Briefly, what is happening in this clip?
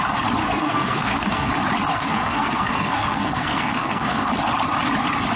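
Stream water rushing over rocks: a steady, even rush with no breaks or separate splashes.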